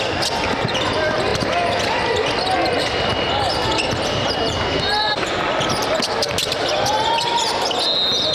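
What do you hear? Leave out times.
Basketball game sound in a gym: many voices talking and calling out in a large hall, a basketball bouncing, and short high sneaker squeaks on the hardwood court.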